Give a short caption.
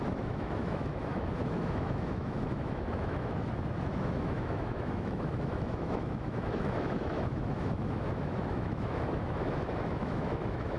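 Wind buffeting a GoPro action camera's microphone as it moves along a road, with road noise underneath.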